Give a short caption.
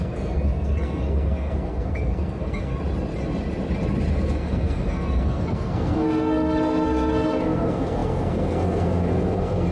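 Freight train of covered hoppers and tank cars rolling past close by: a steady rumble with wheels clicking over the rail joints.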